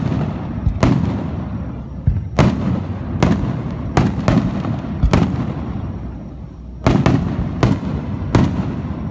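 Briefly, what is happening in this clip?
Aerial firework shells bursting in the sky.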